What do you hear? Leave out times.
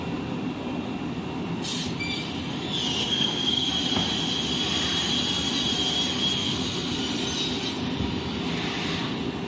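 CNC four-side wood board cutting machine running, its vacuum blowers and dust extraction making a steady hum with a constant tone.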